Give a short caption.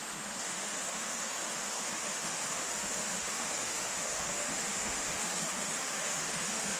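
A small waterfall cascading down a mossy rock face, its falling water rushing steadily and evenly.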